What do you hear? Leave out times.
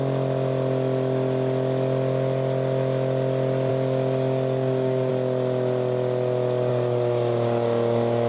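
Mercury Sable wagon's engine held at high revs in a stationary front-wheel-drive burnout, its front tire spinning on the spot.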